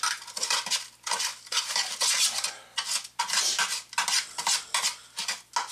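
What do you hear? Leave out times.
A utensil scraping and clinking in a metal loaf pan in quick repeated strokes, stirring panko breadcrumbs through melted butter.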